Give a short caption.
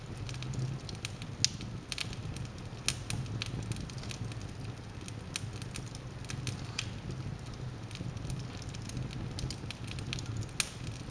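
Wood fire burning in an open fireplace, crackling with frequent sharp pops over a low steady hum.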